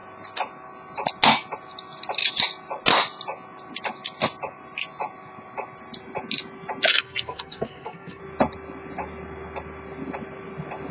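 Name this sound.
pocket watch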